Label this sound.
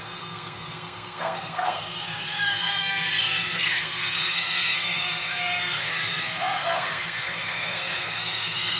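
laptop fan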